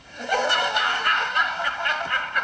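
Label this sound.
laughter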